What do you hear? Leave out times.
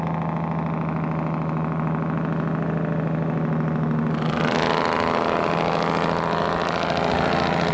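Heavy truck's diesel engine running steadily.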